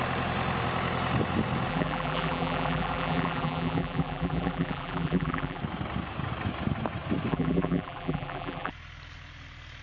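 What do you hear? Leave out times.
Tractor engine running with a small square baler working behind it, loud, with irregular knocks from the baler.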